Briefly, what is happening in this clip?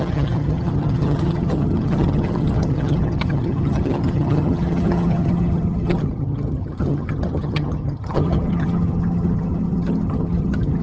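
Jet-drive outboard motor on a jon boat running.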